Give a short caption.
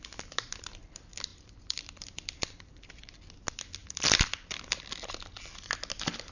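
Foil wrapper of a Pokémon card booster pack being crinkled and torn open.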